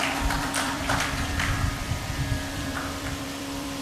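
A quiet pause in amplified speech: a steady low electrical hum, with a few faint, irregular clicks in the first two seconds.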